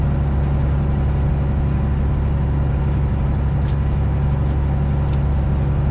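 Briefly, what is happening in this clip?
Diesel engine of a Freightliner Classic XL semi-truck, a Detroit Diesel 12.7, heard from inside the cab as a steady low drone that holds even throughout.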